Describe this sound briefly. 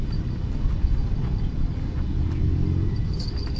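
Wind buffeting the microphone: a low, uneven rumble, with a few faint clicks.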